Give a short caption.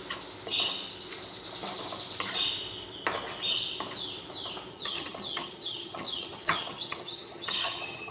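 Metal ladle scraping and clinking against a wok as eggs are stirred and scrambled, with many sharp clinks and runs of quick, high scraping strokes.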